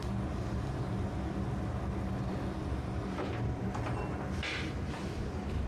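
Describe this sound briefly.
Knocks and clanks of a small pan and a wooden spatula against the gas stove's metal grate as the pan is handled and lifted, over a steady low hum.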